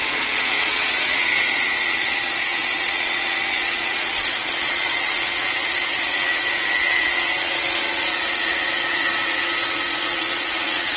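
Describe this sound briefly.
Power tool running steadily under load, with a faint motor whine that drifts slightly in pitch, working on the metal centre hub of a tractor steering wheel to cut it out.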